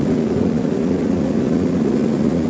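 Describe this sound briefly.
Air-conditioning unit running: a steady mechanical hum with a constant low drone and fan noise, unchanging throughout.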